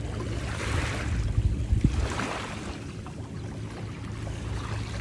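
Small sea waves lapping and washing over a pebble shore, the wash swelling twice, about a second in and again around two seconds, over a steady low rumble, with a single sharp click near the loudest moment.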